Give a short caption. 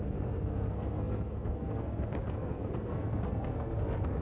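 Homemade twin-engine car driving along a road: engine and road rumble heavily buffeted by wind noise on the microphone.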